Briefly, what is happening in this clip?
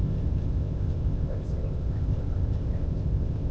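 Cabin noise of an Embraer 195 landing.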